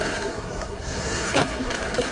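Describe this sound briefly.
Canal water sloshing and splashing as a small jack pike is released back in by hand.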